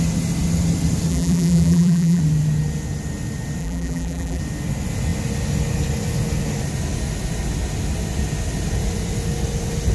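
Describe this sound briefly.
Engine drone of a small high-wing passenger plane heard inside its cabin, a steady hum.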